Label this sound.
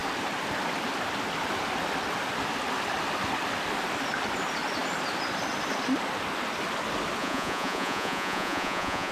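stream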